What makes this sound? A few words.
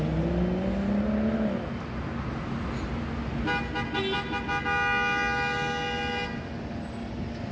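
vehicle horn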